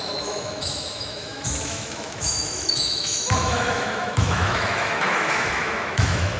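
A basketball bounces four times on a wooden sports-hall floor, starting about halfway in: the shooter dribbles at the free-throw line before the shot. Each bounce is a sharp thud that echoes in the hall. Before that, trainers squeak on the floor, with voices around.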